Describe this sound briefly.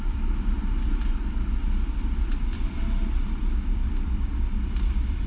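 Cabin noise of a single-engine Cessna's piston engine and propeller: a steady, loud drone during landing rollout and taxi.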